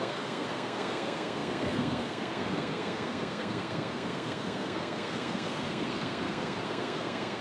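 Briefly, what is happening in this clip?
Choppy sea and breaking surf rushing steadily, with wind.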